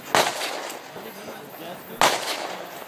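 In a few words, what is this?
gunshot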